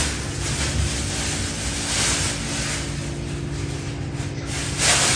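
Low steady room hum with two brief soft rustles, one near the start and one about four and a half seconds in.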